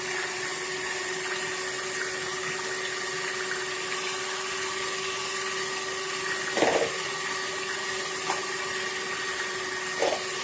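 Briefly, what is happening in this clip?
Electric hand mixer running steadily with an even motor whine, its twin beaters whisking eggs into a froth in a bowl.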